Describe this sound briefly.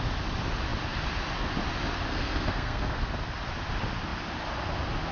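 Surf breaking and washing up a beach of rounded stones, with strong wind buffeting the microphone in a steady low rumble.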